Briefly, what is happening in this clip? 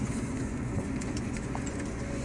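Motorhome engine idling steadily, with a few scattered clicks and knocks.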